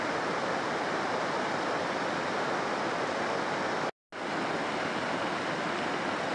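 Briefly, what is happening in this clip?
Muddy floodwater rushing over a washed-out road and pouring down its broken edge into a gully, a steady continuous rush of water.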